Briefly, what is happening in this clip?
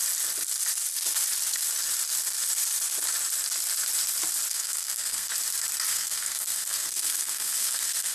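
Back bacon rashers and black pudding slices sizzling in a carbon steel frying pan: a steady hiss with scattered crackles of spitting fat, swelling a little now and then.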